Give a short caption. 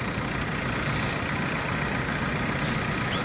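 ACE AX-124 backhoe loader's diesel engine running under load.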